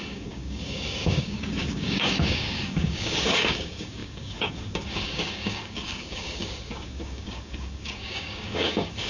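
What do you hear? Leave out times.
Scattered sharp taps and clicks of bench work: a plastic glue bottle set down on the workbench and small mahogany clamp pads handled, with soft rubbing as a small glue brush spreads glue over them.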